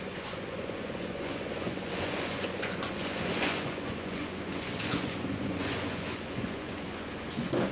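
Rustling and light clicks of goods and packaging being handled, with one sharp knock about seven and a half seconds in, over the steady hiss of a CCTV camera's microphone.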